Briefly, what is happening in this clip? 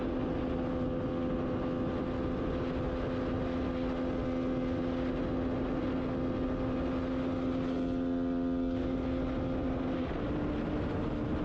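Honda CG 160 single-cylinder motorcycle cruising at highway speed: a steady rush of wind noise over the helmet with the engine's drone underneath.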